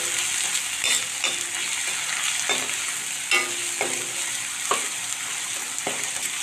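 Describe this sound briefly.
Spiced onion-tomato masala sizzling in mustard oil in an iron kadhai as it is roasted. A steel spoon stirs it, scraping and clinking against the pan at irregular moments, some clinks ringing briefly.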